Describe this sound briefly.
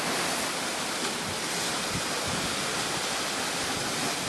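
Sea waves washing against shoreline rocks in a steady rush, with wind on the microphone. The noise swells in a few louder surges.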